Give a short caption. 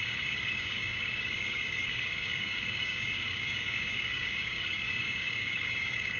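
Film projector running.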